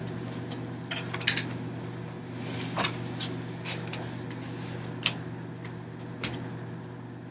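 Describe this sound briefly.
Rubbing and scraping against a large paper sheet hanging on the wall, with scattered sharp taps, over a steady low room hum.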